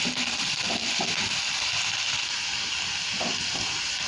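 Finely chopped ginger, garlic and green chilli sizzling in hot oil in a non-stick wok, being briefly sautéed. A slotted spatula stirring them scrapes and taps the pan in the first second and a half, with one sharper tap about 1.2 s in, and then the steady sizzle goes on alone.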